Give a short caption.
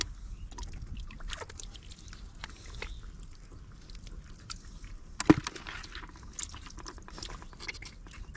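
Hands sloshing and splashing in shallow muddy water, with scattered irregular wet clicks and small splashes.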